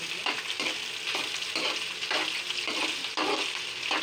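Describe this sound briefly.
Sliced hotdogs sautéing with ground pork, onion and garlic in a wok: a steady sizzle.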